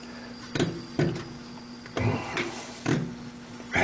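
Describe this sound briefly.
Clinks, scrapes and knocks of a steel screwdriver prying a vacuum-stuck stainless hot cap off a lathe mandrel against the four-jaw chuck, over a steady mains hum.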